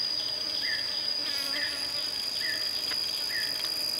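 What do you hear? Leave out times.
Insects droning steadily in a high, even whine.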